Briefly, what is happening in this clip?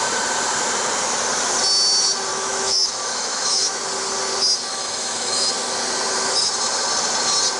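A CNC-mounted trim router spindle runs with an eighth-inch spiral bit, milling a pocket into a walnut blank, a steady high whine under the hiss of the dust-collection hose. The cutting noise swells and eases repeatedly as the bit passes through the wood.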